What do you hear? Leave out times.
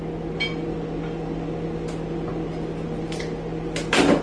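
Steady hum of a large air scrubber running in the next room, with five or so sharp cracks and knocks as wood strapping is pried up from the base of a cinderblock wall.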